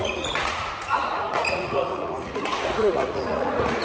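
Badminton rackets striking a shuttlecock during a doubles rally, sharp hits about a second apart, with footsteps on the wooden court and voices echoing in a large hall.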